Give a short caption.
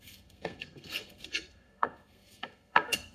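A metal spoon scraping and clinking on a metal pan as breadcrumbs are pushed into a pile, in a series of short, irregular strokes.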